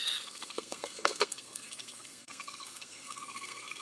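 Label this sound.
stirring spoon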